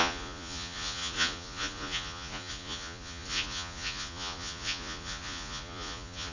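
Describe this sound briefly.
Small metal clicks and taps of a 0BA socket being worked by hand on the bottom nuts of a diesel injection pump's governor housing.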